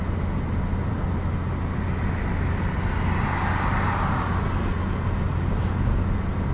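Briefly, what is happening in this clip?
Steady low rumble of road and engine noise inside a car's cabin while driving at highway speed.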